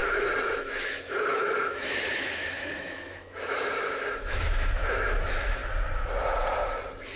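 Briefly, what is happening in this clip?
A person breathing heavily.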